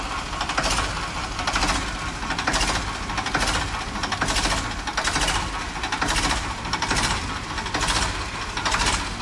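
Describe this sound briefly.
Ford 3600 tractor's three-cylinder engine running at low speed with a steady rumble.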